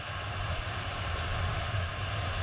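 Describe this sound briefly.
Wind buffeting a body-worn camera's microphone as a skier descends, a steady low rumble, with the hiss of skis sliding over packed snow.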